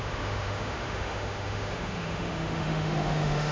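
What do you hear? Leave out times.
Outdoor background noise with a motor engine running.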